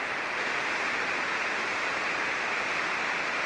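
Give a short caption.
Steady hiss of band noise from an amateur radio receiver on 40-metre SSB, with no station transmitting on the frequency.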